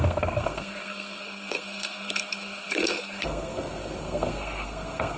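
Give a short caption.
A few light knocks and taps of a bench scraper and hands cutting and handling croissant dough on a stone countertop.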